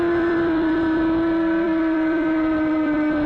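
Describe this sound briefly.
Walkera Runner 250 quadcopter's four brushless motors and propellers whining in flight, heard close up from the onboard camera.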